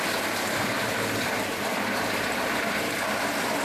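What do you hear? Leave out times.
Hyundai dump truck tipping a load of rock.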